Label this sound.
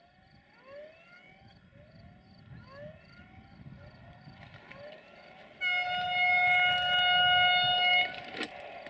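train horn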